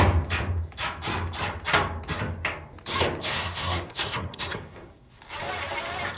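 Power screwdriver driving screws into the dryer's front drum assembly, running in several short bursts with brief pauses between them.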